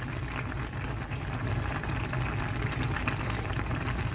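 Spicy Korean tofu stew boiling in a shallow pan: steady bubbling broth with scattered small pops over a low rumble.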